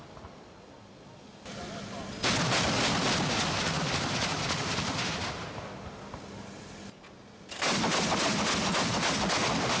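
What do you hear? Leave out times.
Towed twin-barrel anti-aircraft guns firing in rapid automatic bursts.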